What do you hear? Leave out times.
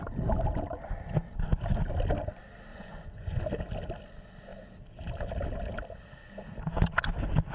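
Underwater.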